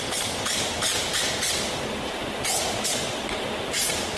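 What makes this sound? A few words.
spray can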